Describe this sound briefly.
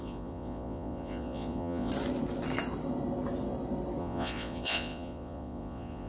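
Metal serving spoon clinking against a glass salad bowl and plate as salad is served out.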